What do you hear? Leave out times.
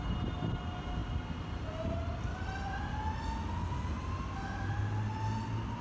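Electric commuter train pulling away from a station platform: a low rumble under a whine from the traction motors that holds steady.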